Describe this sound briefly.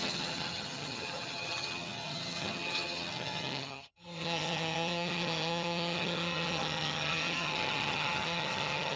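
Petrol brush cutter engine running as it cuts grass, its revs rising and falling again and again.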